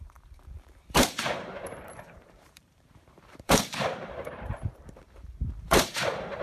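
AR-15 rifle firing three single shots, roughly two and a half seconds apart, each followed by an echo that dies away over about a second.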